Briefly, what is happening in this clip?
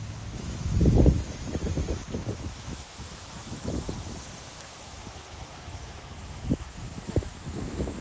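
Wind buffeting the microphone outdoors.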